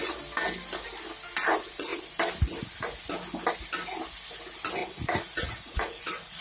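Onions and tomatoes sautéing in oil in a metal kadai, sizzling steadily while a ladle stirs them. Irregular scrapes and knocks of the ladle against the pan come every half second or so.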